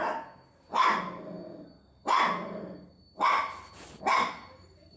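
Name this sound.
dog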